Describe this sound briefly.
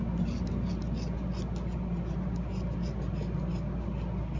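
Scissors snipping through woven upholstery fabric in a run of short, uneven cuts.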